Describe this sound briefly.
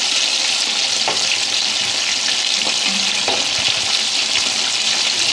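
Flour-coated chicken pieces deep-frying in hot oil in a kadhai: a steady sizzle with a few faint clicks.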